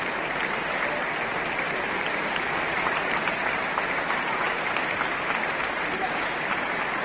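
Large concert audience applauding steadily, the clapping of many hands merging into an even wash.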